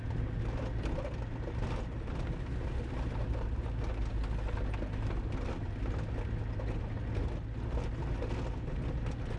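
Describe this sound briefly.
Four-wheel-drive vehicle's engine running with a steady low drone at slow speed on a rough dirt track, with frequent knocks and rattles from the bumps.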